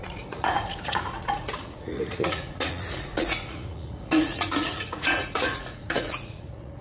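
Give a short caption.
A metal spoon clinking and scraping against a stainless steel bowl and a glass bowl as fish pieces are scooped and tipped across.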